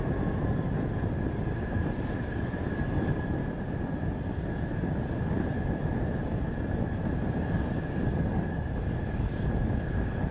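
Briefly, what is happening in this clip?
Mitsubishi F-2 fighter's F110 turbofan running at taxi power as the jet rolls along the taxiway: a steady high whine over a deep, constant rumble.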